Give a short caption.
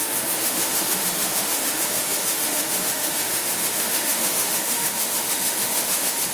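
Talay TSKF-7000 nut roasting machine running, a loud, steady, even mechanical noise that holds unchanged throughout.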